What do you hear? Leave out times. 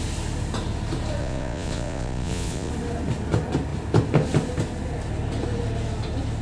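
Chinese cleaver striking a wooden cutting board while chopping a green chili.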